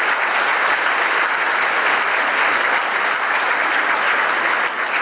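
Audience applauding: many hands clapping together in a steady, sustained round.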